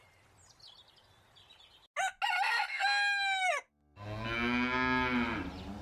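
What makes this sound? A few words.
farm animals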